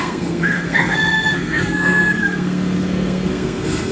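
A rooster crows once, starting about half a second in: a few short broken notes, then one long held note that fades out a little after two seconds. A steady low hum runs underneath.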